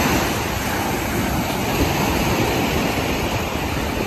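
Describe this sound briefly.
Small Lake Erie waves breaking and washing up onto a sand-and-pebble beach.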